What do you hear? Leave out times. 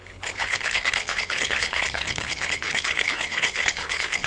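Ice rattling hard inside a cocktail shaker (metal tin over a mixing glass) being shaken vigorously: the wet shake of a whisky sour with egg white after its dry shake.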